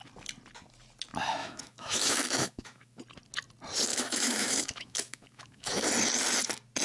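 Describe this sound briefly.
A person eating cream jjamppong noodles into a close microphone.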